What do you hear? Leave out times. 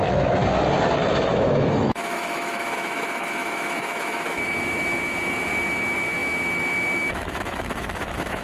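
Military helicopters, in an edited sequence of shots.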